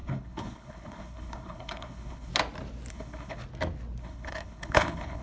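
Small, scattered clicks and knocks as the Luggie scooter's gear-and-spring assembly is forced at an angle into the handlebar joint base, with two sharper clicks about two and a half and five seconds in.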